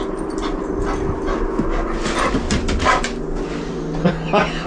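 A griffon dog panting after running in the snow: quick breaths that grow louder near the end, about three sharp ones a second.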